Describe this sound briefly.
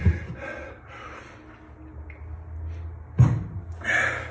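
A man breathing hard between HIIT exercises.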